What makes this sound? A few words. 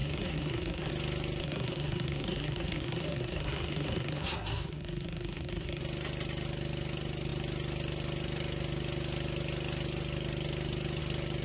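lift engine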